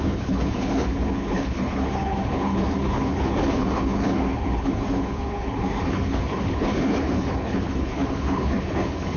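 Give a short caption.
Tosaden streetcar running along its track: a steady low rumble of wheels and running gear.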